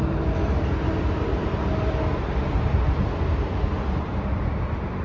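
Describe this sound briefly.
Road traffic from the street outside, heard as a steady rushing noise with a deep rumble.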